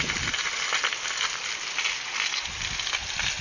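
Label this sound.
water spray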